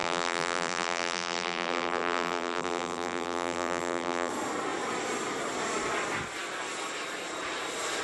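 Gas-turbine engine of a Comp-ARF BAE Hawk model jet making a close pass overhead: a steady jet rush and whine with a sweeping, phasing sound as it goes over, loudest about a second in, then slowly fading as it flies away.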